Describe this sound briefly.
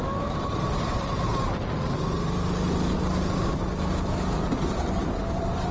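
Sodikart kart engine running hard on track, its pitch climbing slowly along the straights and dropping back several times into the corners, over a steady rush of noise.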